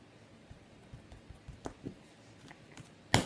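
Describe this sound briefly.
Sharp hand smacks and knocks.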